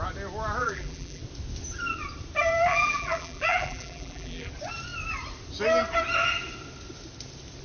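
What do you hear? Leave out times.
Beagles baying as they run a rabbit through the briars.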